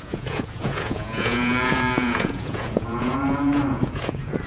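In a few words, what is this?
cow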